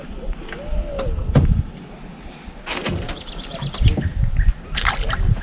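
Scattered small knocks and handling noises, then a short splash about four and a half seconds in as a small palometa is dropped back into the river.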